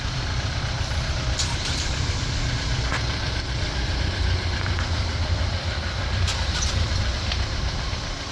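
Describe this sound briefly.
Steady low rumble of congested road traffic: car and van engines idling and creeping along in a queue close by.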